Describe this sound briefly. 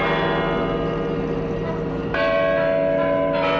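Church bells ringing: a few fresh strikes, each leaving a long ringing tone that overlaps the next.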